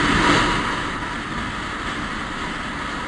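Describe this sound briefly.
Wind rushing over the microphone of a moving motor scooter, with the scooter's engine running steadily underneath.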